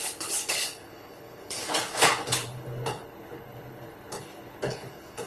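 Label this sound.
knife sharpening steel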